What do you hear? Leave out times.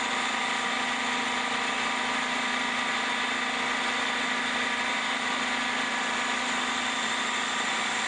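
Automatic wood-turning copy lathe running steadily: an even machine drone with several constant high tones.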